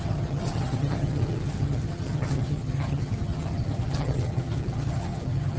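A steady low rumble with a fast flutter, like a motor or burner running, with a few faint clicks over it.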